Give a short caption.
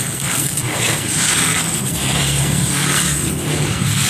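A hand scooping and crumbling dry red dirt and gravel, the gritty pieces crunching and trickling back onto the heap in repeated handfuls.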